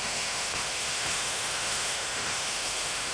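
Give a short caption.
Green beans and potatoes sizzling in a hot pan with peanut sauce.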